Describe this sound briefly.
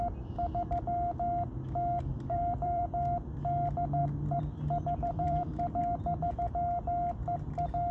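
Morse code (CW) on a 47 GHz amateur radio station: a single mid-pitched beep keyed on and off in dots and dashes, over a steady low background noise.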